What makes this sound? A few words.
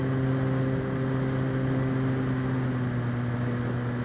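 RC plane motor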